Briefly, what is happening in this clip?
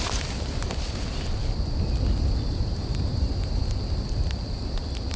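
Forest ambience: insects keep up a steady high-pitched drone over a low rumble.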